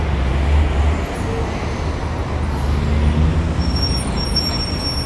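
Street traffic: a steady low rumble of passing vehicles that swells and eases, with a faint high whine for a couple of seconds near the end.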